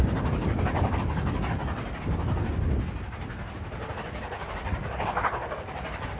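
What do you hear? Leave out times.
Steam locomotive Galatea, a three-cylinder LMS Jubilee 4-6-0, working hard up a steep grade with its exhaust beating, under a heavy rumble of wind on the microphone.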